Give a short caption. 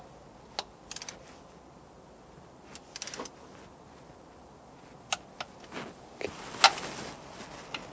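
Scattered sharp metal clicks and clinks of a long-handled wrench as bolts on a diesel engine's timing gear cover are tightened to torque.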